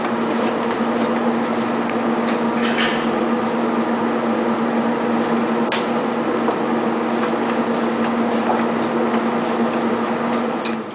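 Steady indoor building hum with a couple of fixed tones in it, with a single sharp click about six seconds in; the sound cuts off suddenly near the end.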